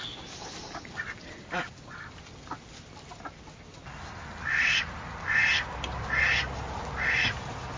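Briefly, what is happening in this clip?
Domestic ducks calling.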